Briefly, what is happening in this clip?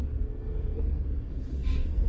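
Car driving slowly, heard from inside the cabin: a steady low rumble of engine and road.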